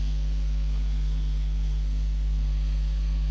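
Steady low electrical mains hum with its buzzing overtones, unchanging throughout.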